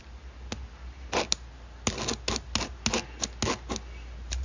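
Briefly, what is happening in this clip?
Ballpoint pen writing on paper: quick scratchy strokes and taps in bursts.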